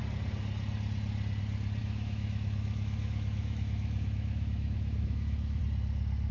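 Alfa Romeo 1600 Duetto's 1570 cc twin-cam four-cylinder idling steadily, growing slightly louder toward the end.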